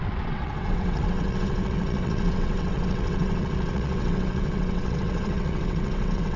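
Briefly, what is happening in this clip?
A John Deere farm machine's diesel engine runs steadily, heard from inside its cab as it drives.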